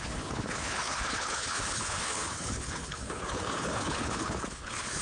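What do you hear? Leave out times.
Wind rushing over the microphone while sliding downhill.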